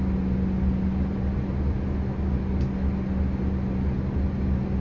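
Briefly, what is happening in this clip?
Scania N270UD Omnicity double-decker bus's five-cylinder diesel engine idling steadily with a low hum, heard from the top deck.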